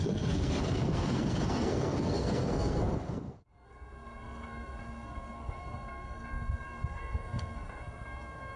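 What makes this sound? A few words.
crossing bell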